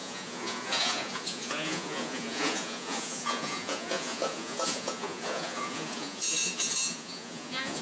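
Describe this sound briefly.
Kitchen clatter: metal utensils clinking and scraping against metal bowls, plates and containers, with kitchen staff talking in the background.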